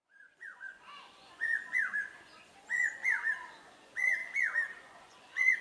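Common hawk-cuckoo (papiya) calling: a series of loud whistled phrases of two or three rising-and-falling notes, one about every second and a quarter, starting just after the opening moment.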